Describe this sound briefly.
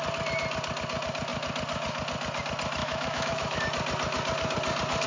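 Single-cylinder diesel engine of a two-wheel walking tractor running steadily under load while it pulls a disc plough through soil, with a fast, even firing beat.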